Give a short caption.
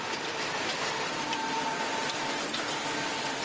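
Knitting machines running: a dense mechanical clatter of rapid clicks and whirring.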